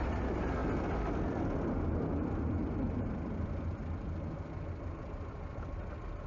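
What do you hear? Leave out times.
A vehicle driving, heard from on board.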